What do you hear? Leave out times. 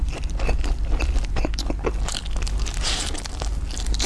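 Close-miked crunching and chewing of a crispy chicken wing, with many quick, irregular crackling bites. A steady low hum runs underneath.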